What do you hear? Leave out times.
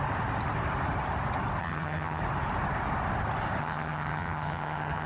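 Steady rush of road traffic under and near a highway bridge, with a low engine drone that fades in and out.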